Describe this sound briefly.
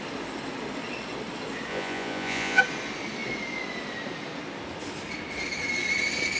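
Freight train of two ED45 electric locomotives and loaded hopper wagons rolling slowly by.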